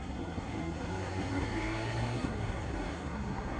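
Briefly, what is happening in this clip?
Vehicle engine running while driving.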